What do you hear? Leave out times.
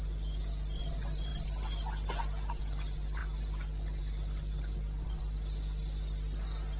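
Crickets calling.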